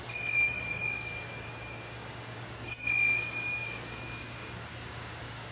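Small altar bell struck twice, about two and a half seconds apart, each stroke ringing out and fading over about two seconds, over a steady low hum. The bell is rung at the elevation of the chalice during the consecration of the Mass.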